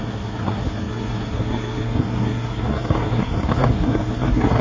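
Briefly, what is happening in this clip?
Lifan KPX 250 motorcycle's single-cylinder engine running steadily at low town speed, with road and wind noise. Heard through the dash cam's own microphone, so it sounds dull with no top end.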